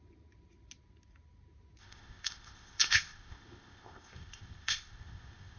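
Metal clicks and snaps of a folding multitool being handled, its pliers folded shut and a knife blade opened and locked. A few light clicks, then two sharp snaps about two and a half and four and a half seconds in.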